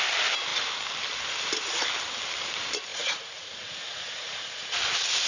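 Chopped water spinach (kalmi shak) frying in mustard oil in a metal wok, sizzling as it is stirred with a metal spatula. The spatula clicks and scrapes against the pan a few times. The sizzle is louder at the start and again near the end, quieter in between.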